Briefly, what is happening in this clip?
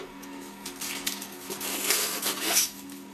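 Scissors snipping and a plastic label wrap crinkling as it is cut and peeled off a 2-liter plastic soda bottle.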